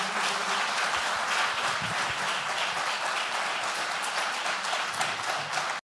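Audience applauding, a steady dense clapping that cuts off abruptly near the end.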